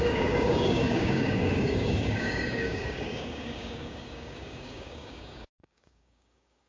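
Tail end of a double-stack intermodal freight train rolling away on the rails: a steady wheel rumble with faint high wheel squeals, fading as the last car moves off, then cut off abruptly about five and a half seconds in.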